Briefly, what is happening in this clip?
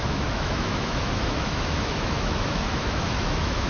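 St. Mary Falls, a large waterfall pouring through a rock gorge into a churning pool, rushing with a loud, steady roar of white water.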